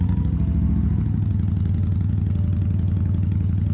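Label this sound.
motorcycle engine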